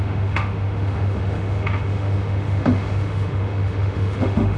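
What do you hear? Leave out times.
Steady low electrical hum with scattered light clicks from a laptop being operated, about eight in all at irregular intervals.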